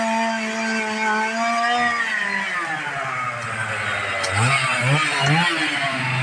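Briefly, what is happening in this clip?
Chainsaw running at full throttle, cutting through the trunk of a fallen tree.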